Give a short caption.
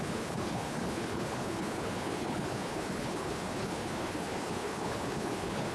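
Steady, unbroken rush of water, even and unchanging throughout.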